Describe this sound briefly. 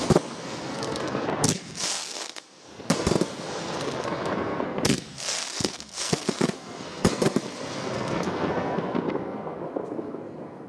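Large aerial fireworks display bursting.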